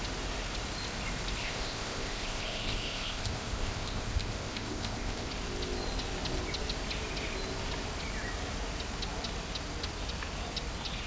Soundscapes > Nature
AMBPark Park trail spring morning FK Local
Recording done on a bench by a walking trail.
field-recording, nature, trail